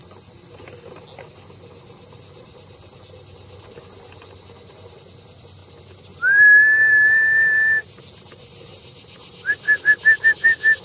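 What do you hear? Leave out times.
Sheepdog handler's shepherd's whistle giving commands: a long held note, a quick run of about eight short pips, another long held note.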